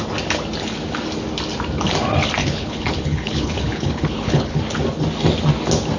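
Cornstarch slurry poured from a ladle into a wok of boiling noodle soup and stirred in: liquid sloshing with frequent light clicks and scrapes of the metal ladle against the pan and noodles.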